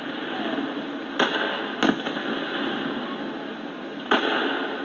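Aerial fireworks shells bursting, heard through a computer's speakers: three sharp bangs, two about half a second apart and a third some two seconds later, over steady background noise.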